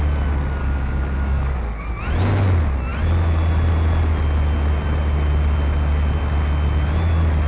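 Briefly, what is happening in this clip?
E-flite Turbo Timber Evolution's electric motor and propeller whining close to the microphone, the pitch rising and falling with several short surges.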